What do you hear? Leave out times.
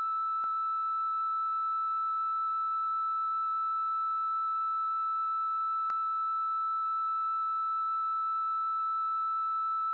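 Videotape line-up tone played with colour bars.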